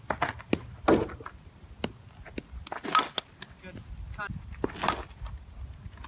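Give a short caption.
Softball bat hitting tossed softballs in batting practice.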